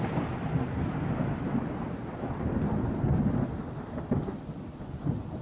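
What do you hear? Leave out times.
A rolling thunder rumble with a rain-like hiss.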